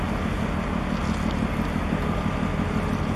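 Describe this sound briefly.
Steady low engine drone of a small boat under way, with a faint whine that comes and goes and wind on the microphone.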